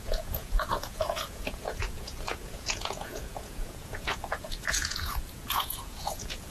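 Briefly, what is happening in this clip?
Close-miked eating sounds: biting into and chewing a glazed doughnut, with many short, sticky clicks and smacks of the mouth throughout.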